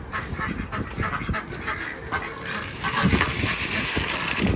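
Domestic ducks quacking and honking in irregular bursts, over the patter and rattle of dry poultry feed tipped from a plastic bucket into a feed bowl.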